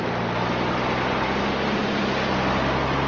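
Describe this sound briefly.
Mercedes Unimog U1700L truck driving, its diesel engine running steadily under a broad rush of noise.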